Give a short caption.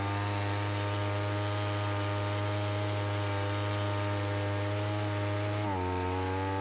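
Backpack power duster's two-stroke engine running at high throttle, blowing fertilizer out through its long discharge tube.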